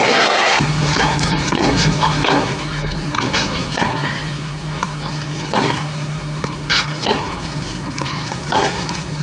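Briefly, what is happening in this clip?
Tennis rally on a clay court.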